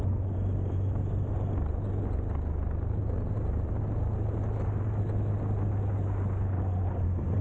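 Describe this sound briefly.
Ducati Multistrada motorcycle engine running steadily under way, a constant low drone with wind and tyre noise on a wet road over it.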